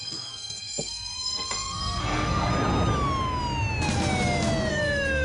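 Ambulance siren wailing: from about a second in its pitch climbs slowly, then falls in one long glide. A low vehicle rumble runs beneath it.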